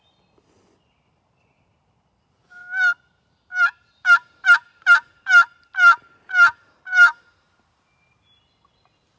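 Hand-worked wooden box turkey call: one short note, then a run of eight hen yelps, each breaking from a high note to a lower one, about two a second, calling to draw a gobbler.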